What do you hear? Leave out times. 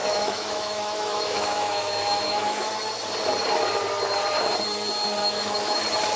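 Bissell PowerForce Helix upright vacuum cleaner running on a hard tile floor, a loud steady motor whine that wavers slightly in pitch as the vacuum is pushed back and forth.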